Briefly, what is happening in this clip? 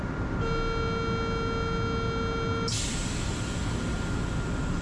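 Metro train.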